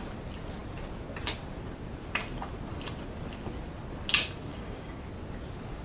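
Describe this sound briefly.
Close-miked mouth sounds of a person eating a chicken wing: a handful of short, wet chewing and lip-smacking clicks spread out.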